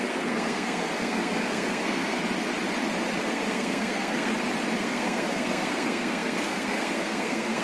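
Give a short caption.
Steady interior noise of a Kochi Metro train car standing at a platform with its doors open.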